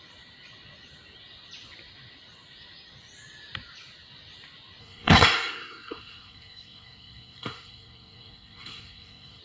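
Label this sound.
rifle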